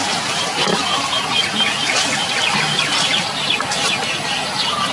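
Outdoor ambience of scattered, faint bird chirps, with a single sharp click about a second in.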